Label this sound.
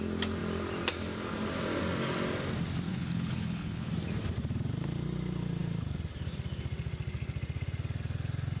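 motorcycle engine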